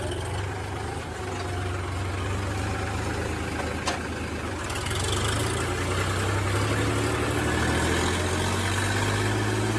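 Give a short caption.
Heavy diesel farm-machine engine running.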